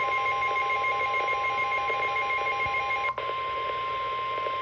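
Midland WR-300 NOAA weather radio sounding a weather alert. The radio's rapid pulsing alarm beeps sit over the steady 1050 Hz warning alarm tone. The beeping stops a little over halfway through, and the steady tone carries on alone until it cuts off near the end.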